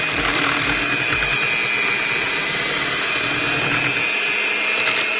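Hamilton Beach electric hand mixer running steadily with a high whine, its beaters mixing eggs and vanilla into creamed butter and sugar in a glass bowl. A few brief clicks come about four and a half seconds in.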